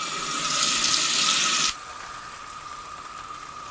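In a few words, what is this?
frying food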